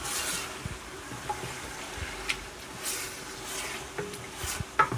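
Wooden spoon stirring tomato and pepper paste in hot oil in an aluminium pot: a soft frying sizzle with scraping stirring strokes and a couple of sharp clicks as the spoon meets the pot.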